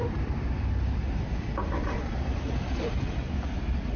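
Wind buffeting the microphone as a steady low rumble, with a couple of faint knocks about two seconds in.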